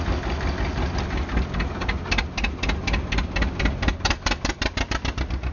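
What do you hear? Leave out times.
John Deere 720's two-cylinder engine chugging with its even, pulsing exhaust beat as it works under load, pulling the sled down the dirt track.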